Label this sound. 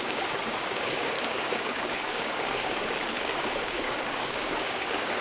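running water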